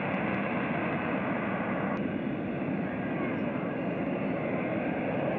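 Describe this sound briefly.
F-35B Lightning II's jet engine and lift fan running at high power in short take-off and hover mode, a loud, steady jet noise.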